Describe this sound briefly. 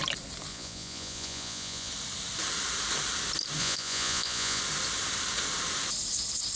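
A toothbrush scrubbing a small enamelled calendar number plate in a tub of wet cleaning solution, in quick rhythmic wet strokes.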